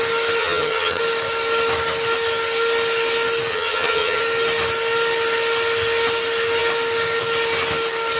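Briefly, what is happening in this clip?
Electric hand mixer running steadily at one speed, a steady whine over the hiss of its beaters whipping a thick cream frosting in a glass bowl as it stiffens.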